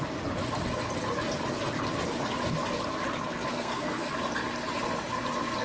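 Steady running-water and bubbling noise of a home aquarium's aeration and filtration, with a faint steady tone beneath it.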